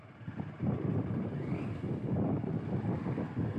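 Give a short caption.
Wind rushing over the microphone of a moving motorbike, with its engine underneath.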